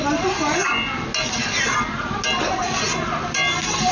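A long metal spatula stirring a thin, watery curry in a metal kadai, scraping through the liquid and clinking sharply against the pan about five times.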